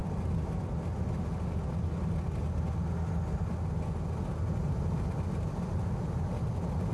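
Steady low drone of road and engine noise inside a vehicle's cabin cruising at highway speed.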